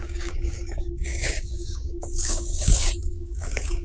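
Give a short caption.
Footsteps and rustling through dense woodland undergrowth.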